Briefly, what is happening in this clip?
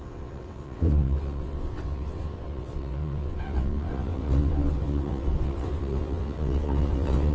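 NYC Subway R62A car pulling out and accelerating.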